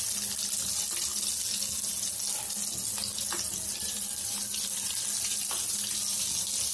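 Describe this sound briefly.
Batter-coated potato vadas deep-frying in hot oil in a kadhai: a steady sizzle with many small scattered crackles.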